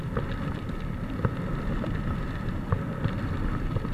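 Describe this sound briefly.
Skis sliding and carving down a groomed snow slope, a steady scraping hiss with wind rushing past the microphone.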